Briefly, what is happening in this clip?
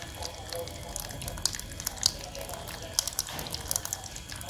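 Water trickling and splashing in a small cement tabletop fountain as it falls from tier to tier and from spouts into the basin, with irregular drips and little splashes.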